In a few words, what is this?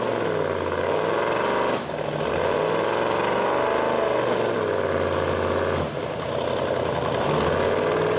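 truck engine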